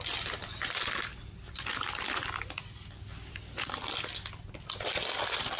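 Plastic snack packet crinkling in the hands in several short rustling spells, as it is handled and pulled open.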